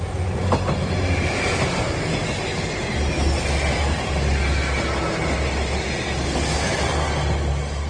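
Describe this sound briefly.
KiHa 47 diesel railcar running along the track, its engine drone mixed with wheel noise on the rails.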